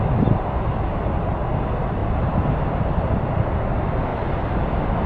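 Steady outdoor rumble and hiss of wind buffeting the microphone, with no distinct event standing out.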